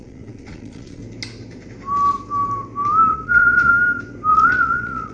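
A person whistling a slow tune of about five clear notes that step upward, starting about one and a half seconds in, the last note wavering.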